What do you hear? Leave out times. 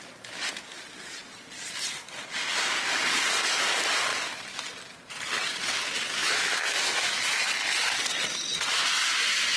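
Hand scrubbing and wiping a surface to clean up spilled liquid makeup foundation. Rubbing strokes come in bursts.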